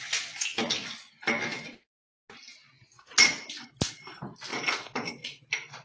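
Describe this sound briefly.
Hand hammer striking a steel chisel to chip into a masonry wall: a run of irregular, sharp metallic clinks that ring.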